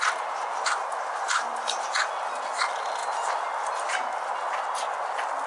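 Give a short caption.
Horse trotting in a sand dressage arena.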